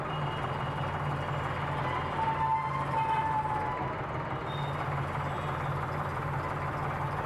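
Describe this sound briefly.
Tractor diesel engine running steadily while it powers the hydraulics of a homemade backhoe attachment as the boom and bucket are raised.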